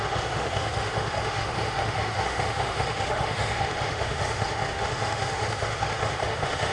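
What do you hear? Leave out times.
MLW DL535A meter-gauge diesel locomotive, an ALCO design, running under power as it approaches, its engine growing steadily louder.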